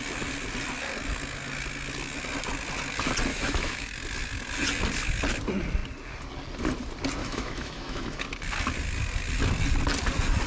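2020 YT Izzo full-suspension mountain bike rolling slowly over slickrock: tyre noise and the rear hub's ratchet clicking, with sharp knocks and rattles from the bike over bumps in the rock, coming more often and louder near the end.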